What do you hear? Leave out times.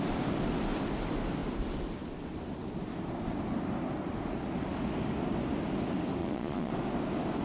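Steady rush of waves breaking and water streaming past the hull of a small sailboat under sail in rough seas, with wind buffeting the microphone.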